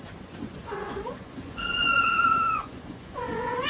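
Kitten meowing three times: a short faint meow about a second in, a long, steady, high-pitched meow, then a meow rising in pitch near the end.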